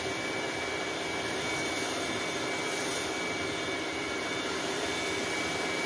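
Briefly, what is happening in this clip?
Pressure washer running steadily, its motor and pump giving a constant whine over the hiss of the water jet as it sprays grime off styrofoam hydroponic panels.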